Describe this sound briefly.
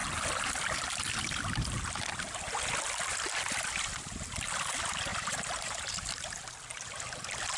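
Small waves lapping and trickling against a rocky lakeshore, in soft uneven surges.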